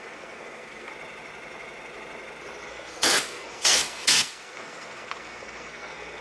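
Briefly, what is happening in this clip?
Bridgeport milling machine running a half-inch two-flute end mill along a shaft under power feed, cutting a keyway: a steady cutting whir.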